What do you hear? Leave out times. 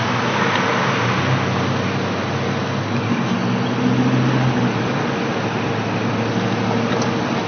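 Street traffic: cars idling and moving through a checkpoint lane.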